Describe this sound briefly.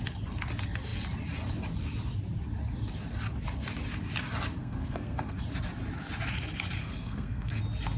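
A sheet of origami paper rustling and crinkling as hands fold and crease it on a tabletop.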